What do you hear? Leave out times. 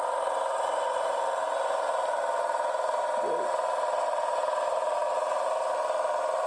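Diesel truck engine sound from an RC truck's Kenworth sound unit, played back through a tiny metal-cone speaker: running steadily, thin and tinny with almost no bass.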